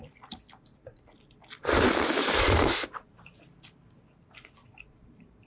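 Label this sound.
eating noodles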